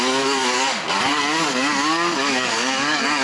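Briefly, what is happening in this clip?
500cc ATV engine revving hard up a hillclimb, its pitch rising and falling again and again as the throttle works.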